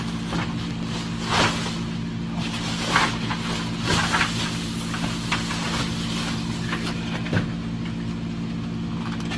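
Bubble-wrap and cardboard packaging rustling and scraping in a handful of brief bursts as a grille is slid out of its box, over a steady low hum.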